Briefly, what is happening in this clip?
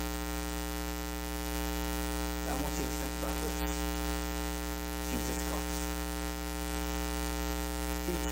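Steady electrical mains hum with many overtones.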